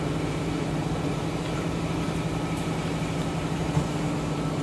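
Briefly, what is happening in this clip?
Steady low hum throughout, with a few faint clicks of chopsticks against a bowl as food is picked up.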